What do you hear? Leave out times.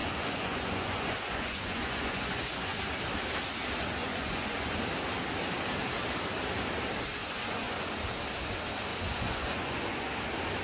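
Heavy downpour of rain: a dense, steady hiss that holds at one level.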